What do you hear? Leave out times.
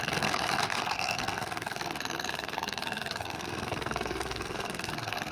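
Handheld percussive massage gun running with a steady motor hum as its head presses into a cat's neck and shoulders.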